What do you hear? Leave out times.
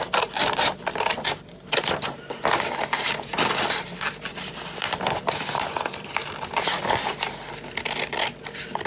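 Scissors cutting out shapes from sheets of paper: a long run of quick, irregular snips.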